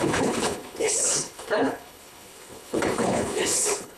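A fabric agility tunnel rustling in bursts as a puppy runs through and around it, about every second and a half, with a short spoken cue from the handler in between.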